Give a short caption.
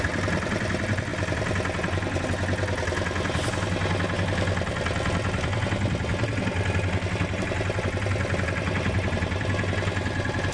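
Small fishing boat's engine running steadily with a fast, even chugging.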